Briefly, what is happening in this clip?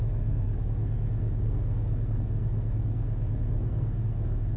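Scania truck's diesel engine running at cruising speed as heard inside the cab.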